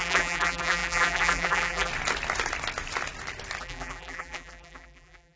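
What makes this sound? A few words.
applause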